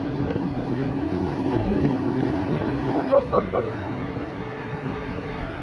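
Steady rush of wind on the microphone and surf on the beach. A little past halfway, three short high squeaks stand out as the loudest sounds.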